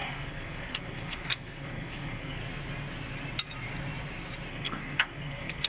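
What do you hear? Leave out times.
Sharp metallic clicks and clinks of hand tools on the engine, about eight of them at irregular intervals over a low steady hum.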